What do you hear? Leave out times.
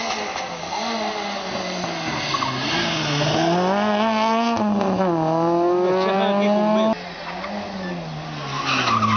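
Rally car engines revving hard through a tight corner, the pitch climbing through the gears and dropping off on the brakes, over and over.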